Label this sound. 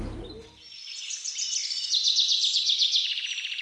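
bird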